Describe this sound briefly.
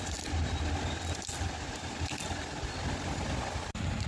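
Plastic candy wrappers crinkling and crackling in several short bursts as packets are handled.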